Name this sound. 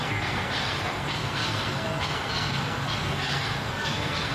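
bird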